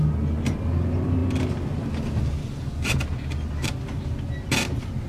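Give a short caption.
Engine and road noise heard from inside an ambulance van's cab as it drives off.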